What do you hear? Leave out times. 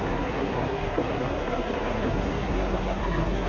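Diesel engines of a John Deere 772CH motor grader and a loaded Peterbilt log truck running together, a steady heavy engine drone.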